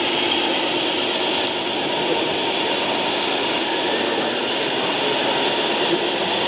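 Steady mechanical running of radio-controlled scale model trucks, an even drone with no breaks or clear strikes.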